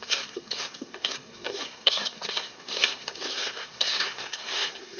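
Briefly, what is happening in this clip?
Small whole crabs sizzling in oil in a steel wok as they are stir-fried.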